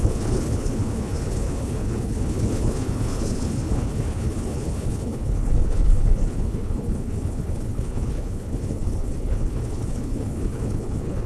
lancken-granitz: neuensiener see - the city, the country & me: reed stirred by the wind
dry reed stirred by the wind during storm
the city, the country & me: march 7, 2013